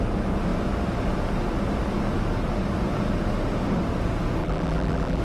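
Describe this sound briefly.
Alfa Romeo 4C's turbocharged 1.75-litre four-cylinder running hard at about 230–258 km/h, heard from inside the cabin over loud, steady wind and road noise.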